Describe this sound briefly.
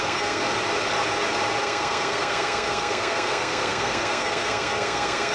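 Harrison Clausing 21x60 lathe running steadily under cut, turning a long steel bar: a loud even machine rush with a steady gear whine of several fixed tones, the tool peeling off chips.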